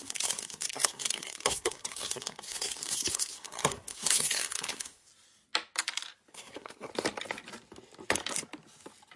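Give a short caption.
Cardboard packaging of a Breyer model horse box being handled and torn by hand, in irregular bursts of crackling, rustling and small clicks with short pauses between.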